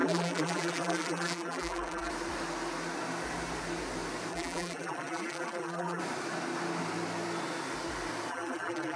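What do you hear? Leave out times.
Electric pressure washer running steadily with a constant hum, its water jet spraying onto a silk screen to wash out the unexposed emulsion.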